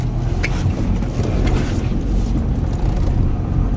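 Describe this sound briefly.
Dodge Grand Caravan creeping forward at low speed, its engine and tyres a steady low rumble heard from inside the cabin.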